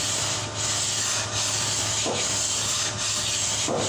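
Sandpaper on a hand sanding pad rubbed over body filler on a car door panel: even back-and-forth strokes, a little more than one a second, to level the filler flat without waves.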